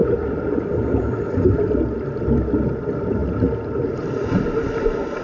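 Underwater pool ambience heard through a submerged camera: a steady, muffled rumble and swish of water churned by finned swimmers, with bubbling.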